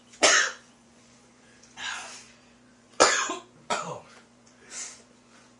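A man coughing hard about five times after gulping Tapatio hot sauce, the hot sauce catching in his throat; the loudest cough comes a little past the middle.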